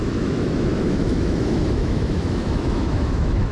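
Wind buffeting the microphone, with ocean surf washing onto the beach behind it: a steady, dense rush, heaviest in the low rumble.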